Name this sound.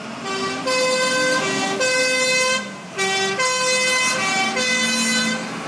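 fire engine siren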